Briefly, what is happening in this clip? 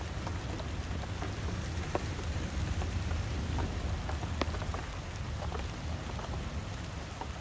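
Steady rain falling on leaves and ground, with many separate drops ticking close by.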